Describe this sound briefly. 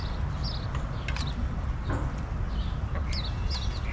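Backyard hens clucking, with frequent short high chirps scattered throughout and a steady low rumble underneath.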